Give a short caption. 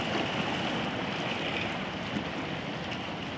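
Small sea waves sloshing and lapping around rocks in shallow water: a steady wash with scattered little splashes, rising and falling in loudness as the swells come in.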